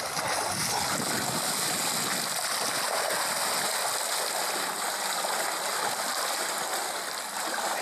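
Swimmers in wetsuits wading in and swimming in a river, their strokes and kicks splashing and churning the water in an irregular wash. The splashing is loudest in the first half and grows fainter toward the end as they move off.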